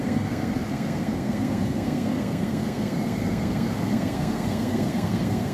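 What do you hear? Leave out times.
Steady rumbling roar of wind buffeting the microphone, mixed with the wash of surf breaking on a rocky shore.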